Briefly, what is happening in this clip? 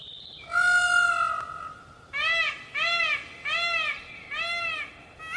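Indian peafowl calling about a dozen times in quick succession, each loud call rising and falling in pitch.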